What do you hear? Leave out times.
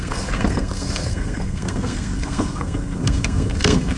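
Wind buffeting the microphone and water slapping against a small sailing dinghy's hull, with scattered knocks and splashes as the boat sails.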